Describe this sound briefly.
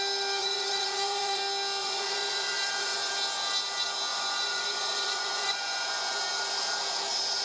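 DeWALT DCW600 cordless compact router in a plunge base, running steadily with a high-pitched motor whine while cutting into wood, a rough cutting hiss beneath the whine.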